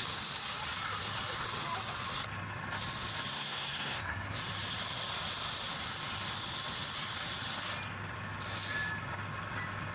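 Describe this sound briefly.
Sandpaper held by hand against a wooden vessel spinning on a lathe.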